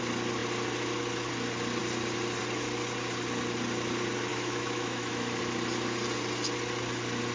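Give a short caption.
Lathe motor running with a resin pen blank spinning, a pad held against the turning blank and rubbing it smooth.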